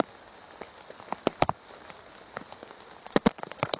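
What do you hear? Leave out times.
Rain falling in a forest: a steady patter with irregular sharp drops landing on leaves.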